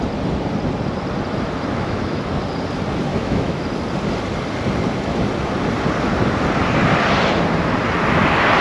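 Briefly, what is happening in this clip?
Steady tyre and wind noise of a car driving along a road.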